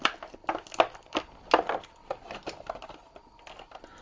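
Thin clear plastic toy packaging crinkling and clicking as hands flex it to pop a small action-figure blaster out of its blister tray. The crackles are densest in the first couple of seconds and thin out toward the end.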